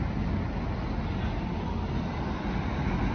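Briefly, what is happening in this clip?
Street traffic noise.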